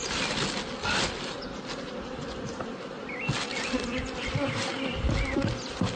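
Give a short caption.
Honeybees buzzing at an open hive, a steady hum, with a few sharp knocks and rustles from handling the hive as the frames are covered.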